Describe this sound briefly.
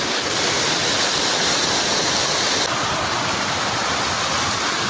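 Steady rush of water spilling over a low concrete weir and running through the shallows below it.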